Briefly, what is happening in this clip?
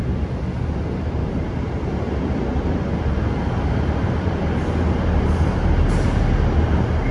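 Diesel multiple-unit train running through the station directly below, a steady low engine rumble with wheel and rail noise that grows louder as the train passes underneath.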